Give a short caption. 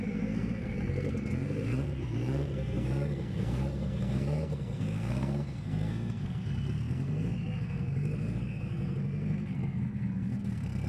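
Nissan 240SX (S13) engine running as the car is driven slowly, its pitch wandering up and down with light throttle.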